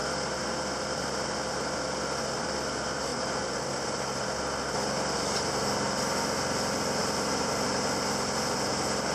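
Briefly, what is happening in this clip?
Compact tractor engine running steadily while the tractor is driven and its backhoe digs.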